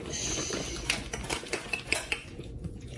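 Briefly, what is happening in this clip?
Raw chicken pieces being handled and set down onto a stainless steel divided plate: scattered clinks and knocks of meat and fingers against the metal.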